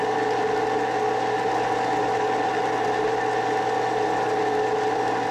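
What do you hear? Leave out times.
Drill press running at a steady speed while a twist drill cuts a hole into a block of aluminum: a steady motor hum with several held tones that does not change.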